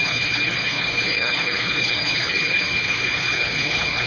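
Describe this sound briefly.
Table saw running steadily with an even hum while boards are crosscut on a sled.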